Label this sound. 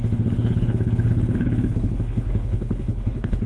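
motorcycle engine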